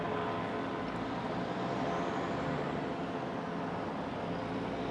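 Steady drone of idling vehicle engines with road noise, holding several constant hums throughout.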